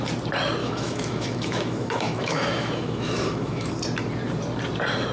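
A metal spoon clicking and scraping against a bowl, with the chewing of a mouthful of noodles. A few light clicks are spread through.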